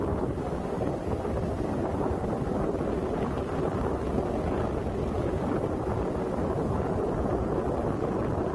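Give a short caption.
Sea Ray 21 motorboat under way: a steady rush of wind buffeting the microphone over the boat's running engine and water rushing along the hull, even and unbroken throughout.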